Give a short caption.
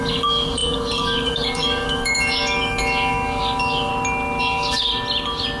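Koshi chimes ringing.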